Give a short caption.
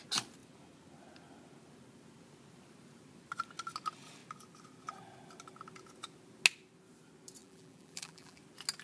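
Ferro rod being struck to light a natural-fibre fire starter.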